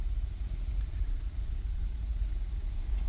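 Honda NC700X motorcycle's parallel-twin engine running as the bike rolls slowly, heard from the handlebar camera as a steady, heavy low rumble.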